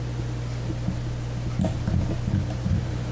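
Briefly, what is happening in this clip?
Scattered clicks of a computer mouse and keyboard keys as shortcuts are pressed. They come singly and spread out.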